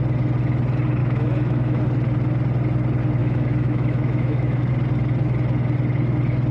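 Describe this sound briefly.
Steady low drone of a ship's diesel engine heard from on deck: a deep, even hum with a few higher overtones.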